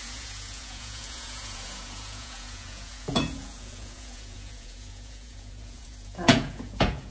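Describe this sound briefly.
Crepe batter sizzling in a hot greased frying pan.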